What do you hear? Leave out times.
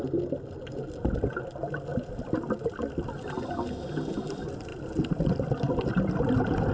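Scuba diver breathing through a regulator underwater.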